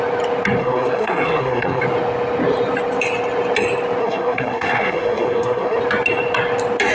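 Metal forks and spoons clinking and scraping on plates during eating, with irregular sharp clicks, over a steady hum.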